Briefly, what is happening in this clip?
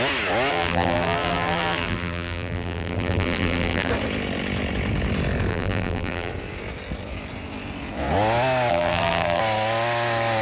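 Husqvarna two-stroke chainsaw revving in short bursts.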